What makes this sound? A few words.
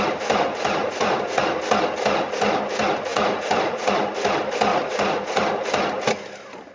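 car starter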